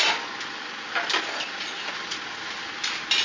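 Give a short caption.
Irregular metallic clinks and knocks, with a short ring after some of them, from tools and metal parts being handled.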